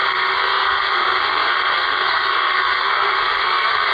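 Steady hiss of band noise from a Realistic TRC-465 CB radio's speaker, its receiver open on channel 38 with no station transmitting.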